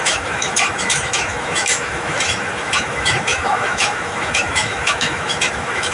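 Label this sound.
clock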